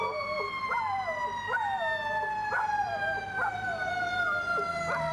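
Fire truck siren holding one long tone that slowly falls in pitch, while a dog howls and yelps along with it in short, falling cries about once a second.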